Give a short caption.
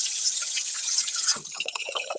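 Water from a tap pouring and splashing into an aluminium pot of rice as the rice is washed.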